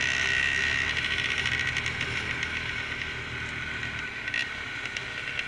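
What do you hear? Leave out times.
ATV engine running while riding along a gravel dirt road.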